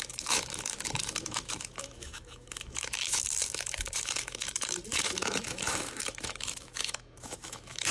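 Foil wrapper of a trading-card pack being torn open by hand: the crimped plastic-foil crinkles and rips in several spells of sharp crackling, loudest around four and a half seconds in and again near the end.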